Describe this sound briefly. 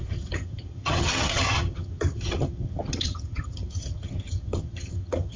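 Close-miked chewing of seasoned french fries, with soft crunches and small mouth clicks throughout.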